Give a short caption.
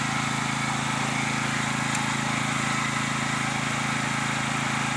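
Fort FTG7700E petrol generator's 13.5 hp single-cylinder engine running at a steady speed.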